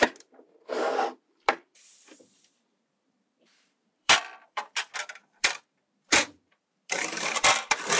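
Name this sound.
magnetic balls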